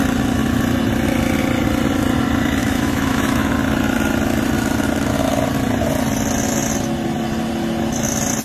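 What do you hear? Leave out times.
Cylinder head resurfacing machine milling the aluminium head's gasket face: a steady mechanical running drone as the cutter passes across the head.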